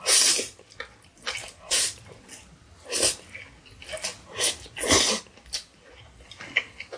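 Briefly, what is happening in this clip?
Close-miked eating of Indomie Mi Goreng instant noodles: a steady run of wet mouth smacks and chewing clicks, broken by several longer slurps of noodles.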